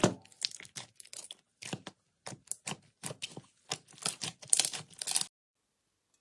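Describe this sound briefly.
Hands squeezing, poking and stretching slime, with sticky crackles, pops and tearing sounds in quick uneven runs. The texture changes as different slimes are handled.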